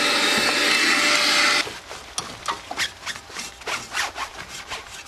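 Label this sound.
vacuum cleaner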